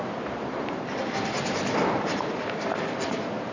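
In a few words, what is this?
paintbrush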